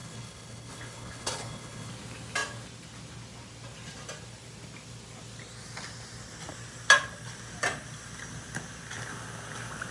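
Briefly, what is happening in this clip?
Shredded beef and tomato frying in a pan, a faint steady sizzle.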